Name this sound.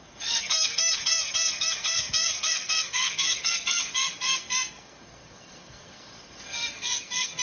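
bird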